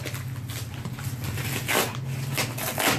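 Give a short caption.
Corrugated cardboard and packing tape being torn by hand off a plastic-wrapped parcel, in several short sharp rips with plastic crinkling between them, over a low steady hum.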